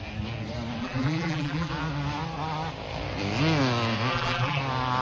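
A pack of motocross bikes racing away from the start, their engines revving up and down as they pull away through the gears. About three and a half seconds in, one engine note rises sharply and falls again.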